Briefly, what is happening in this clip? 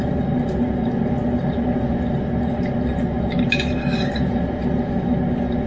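Steady low hum with a few light clinks of a metal spoon against a ceramic bowl as a cat eats from the spoon.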